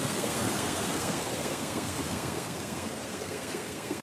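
Sea water washing and splashing among coral rocks: a steady rushing that slowly fades and cuts off suddenly near the end.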